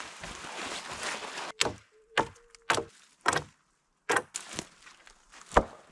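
Dry branches of small cut trees rustling and scraping as they are hauled through brush over snow, with about six sharp snaps spread through the middle and a longer, louder stretch of rustling near the end.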